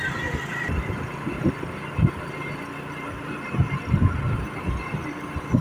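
Rumble of a vehicle ride with a thin steady high whine that stops about half a second in, and irregular low thumps and rubbing as the phone knocks against a cloth shawl.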